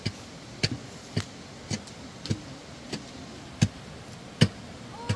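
A series of sharp knocks, about two a second, in a steady, even rhythm.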